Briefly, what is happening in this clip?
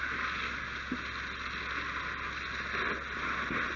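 Steady mechanical drone with a hiss over it, and a few light knocks.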